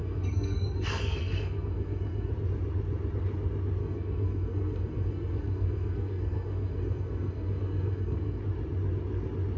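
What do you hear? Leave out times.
Meitetsu 6800-series electric train running out of a station, a steady low rumble of wheels and running gear heard from inside the front car.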